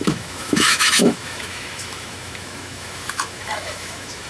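A few light clicks and knocks from a painted wooden recipe box being handled on a tabletop, with a short scrape about a second in and one more click near the end as its lid is opened.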